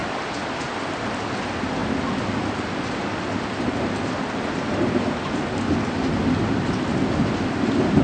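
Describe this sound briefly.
Heavy rain falling hard and steady.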